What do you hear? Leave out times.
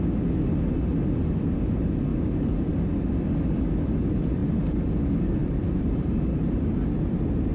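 Steady jet engine noise and rumble of an Airbus A320 moving along the runway, heard from inside the passenger cabin behind the wing.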